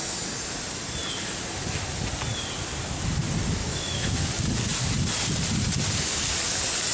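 Outdoor background noise: a steady hiss with three faint, short, high chirps in the first half, and low rumbling swells around the middle.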